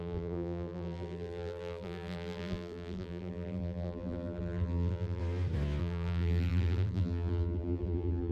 Silverstone Circuit, Towcester, United Kingdom - British Superbikes 2000 ... practice
British Superbikes 2000 ... pratice ... one point stereo mic to minidisk ...
2 July 2000